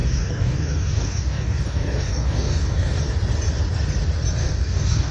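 Freight train cars rolling past on the rails: a steady low rumble of steel wheels on track.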